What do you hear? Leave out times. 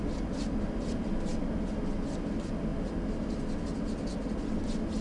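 Paintbrush stroking across a stretched canvas.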